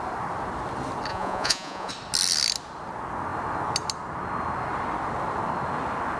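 Hand ratchet clicking as it is worked on the cylinder head bolts of a Vespa 150 engine during angle-tightening. A few sharp clicks, then a short burst of rapid ratcheting about two seconds in, and two more clicks a little later, over a steady background hum.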